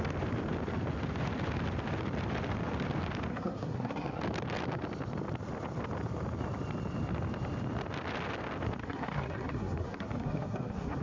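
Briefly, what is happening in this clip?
Wind buffeting a phone microphone over the steady road and engine noise of a moving vehicle on a highway.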